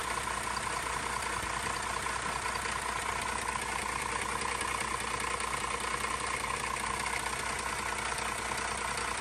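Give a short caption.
A 1989 12-valve Cummins 5.9-litre inline-six diesel idling steadily, warming up after a cold start.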